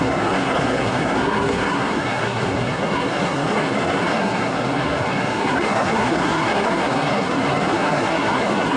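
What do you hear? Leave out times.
Small surf waves breaking and washing over a shallow, flat sandy beach: a steady, even wash of water.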